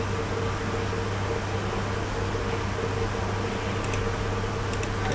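Steady low hum of recording noise, with a second steady tone above it. A few faint mouse clicks come in the second half.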